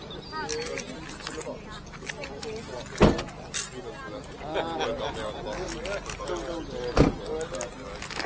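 Indistinct voices of people talking nearby, with small clinks of metal jewellery chains being handled. Two sharp knocks stand out, about four seconds apart.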